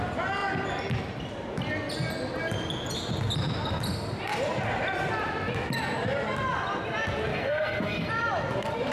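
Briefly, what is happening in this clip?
Basketball game in a large gym: a ball dribbling on the hardwood court with sneakers squeaking, under steady shouting from players and spectators that echoes around the hall.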